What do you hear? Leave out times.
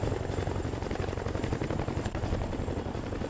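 CH-47 Chinook tandem-rotor helicopter coming in and hovering low overhead.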